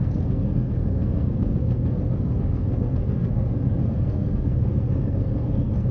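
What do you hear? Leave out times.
Steady low rumble of a car's engine and tyres on a wet motorway, heard from inside the moving car's cabin, with a few faint ticks.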